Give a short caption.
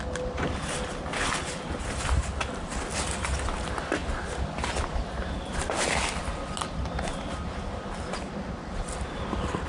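Footsteps walking through dry fallen leaves and grass on a woodland trail.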